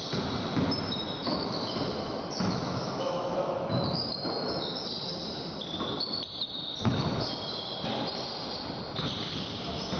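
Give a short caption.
Basketball game on a hardwood court.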